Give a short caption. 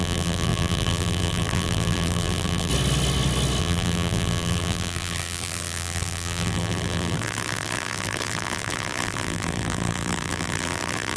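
Borewell drilling rig: its engine runs steadily.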